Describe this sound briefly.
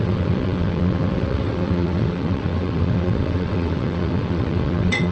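Light clinks of a utensil against a ceramic bowl and plate, about eight spread irregularly.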